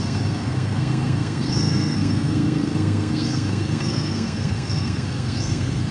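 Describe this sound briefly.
Outdoor ambience.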